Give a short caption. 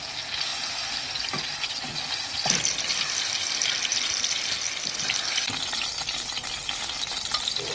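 Minced meat sizzling as it fries in a cast-iron pan over a wood fire, stirred with a wooden spoon.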